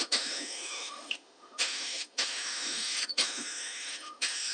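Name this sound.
spray can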